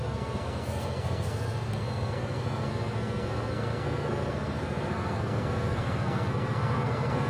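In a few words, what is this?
freight train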